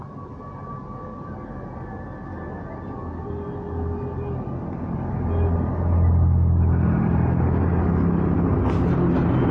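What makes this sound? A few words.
vehicle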